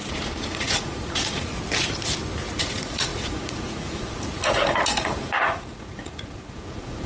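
Lettuce leaves rustling and crinkling as they are picked up and stacked in the hand, with light clicks of tableware. About four and a half seconds in, a louder clatter as chopsticks are picked up.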